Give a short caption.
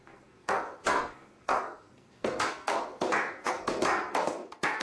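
A small group slow-clapping.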